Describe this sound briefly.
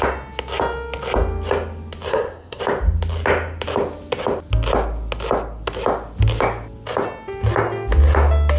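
Santoku knife slicing a leek into rings on a wooden cutting board.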